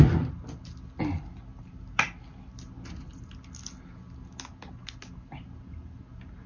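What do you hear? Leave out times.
Scattered clicks, taps and soft wet handling noises as a small sauce bottle is opened and squeezed and sauce is drizzled over fried chicken drumsticks.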